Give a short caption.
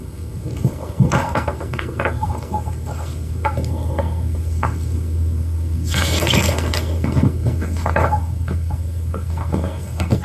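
Paracord being woven into a sling by hand.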